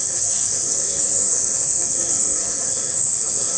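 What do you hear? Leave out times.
Steady high-pitched chorus of summer cicadas droning without a break, over a steady low hum.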